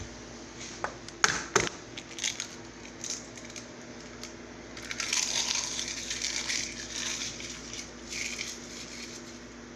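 A raw egg cracked against a stainless steel bowl gives a few sharp cracks about one and a half seconds in. Then the eggshell is crushed by hand into small fragments, with a crackling spell of a couple of seconds near the middle.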